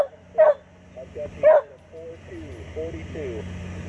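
A dog barking three times in quick succession, short sharp barks within the first two seconds.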